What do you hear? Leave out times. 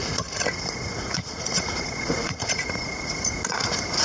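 Short-handled digging tool, its metal head striking stony earth in a hole.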